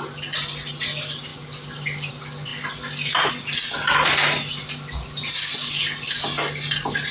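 Butter sizzling in irregular crackling spurts as it melts in a hot stainless steel pan, stirred with a wooden spatula.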